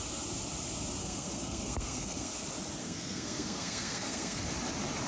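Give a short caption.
Ocean surf breaking and washing up a sandy beach in a steady rush.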